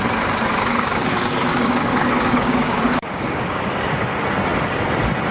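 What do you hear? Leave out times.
A vehicle driving up a mountain pass: a steady engine hum under dense road and wind noise.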